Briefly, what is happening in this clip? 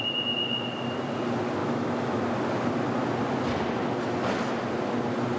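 Santiago Metro AS-14 subway train leaving a station over a steady hum.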